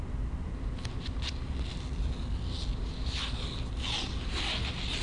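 Athletic tape being pulled off the roll and wrapped around an ankle, with short raspy peeling sounds from about halfway in, over a steady low hum.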